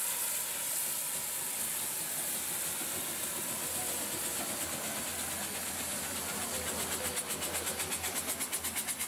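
Sentinel steam waggon letting off a steady hiss of steam. About six and a half seconds in, a fast, even beat of about five pulses a second sets in from its engine.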